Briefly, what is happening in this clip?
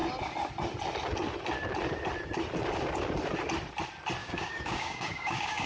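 Marching band drums, side drums and bass drum, beating a steady marching rhythm, with a few faint high held notes over them.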